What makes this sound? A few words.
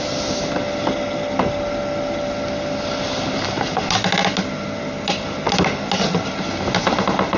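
clicks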